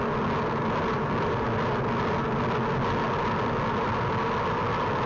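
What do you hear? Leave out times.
Steady rushing of wind and road noise on the microphone of a bike-mounted camera while riding a road bicycle at speed.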